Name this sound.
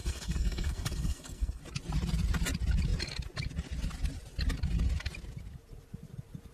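kinetic sand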